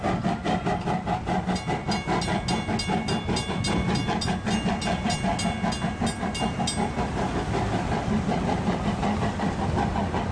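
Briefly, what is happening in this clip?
Steam train's wooden passenger coaches rolling past at close range, their wheels clicking in a steady clickety-clack over the rail joints.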